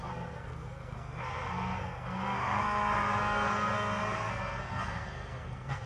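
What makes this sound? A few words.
race car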